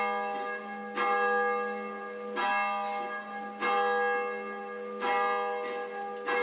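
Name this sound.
church bell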